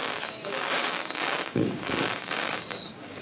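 Fireworks display: dense crackling with a string of whistles, each falling in pitch, about one a second, and a pair of heavier bangs about one and a half seconds in.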